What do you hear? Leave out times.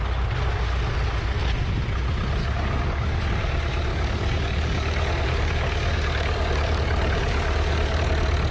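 1969 McCormick 434's 2.5-litre four-cylinder diesel engine running steadily.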